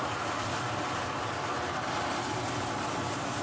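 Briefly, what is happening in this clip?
Excavator-mounted rock saw wheel grinding a cut into a stone quarry floor, with the excavator's engine running under load.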